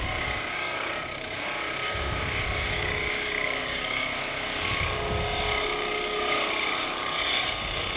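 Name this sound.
wood lathe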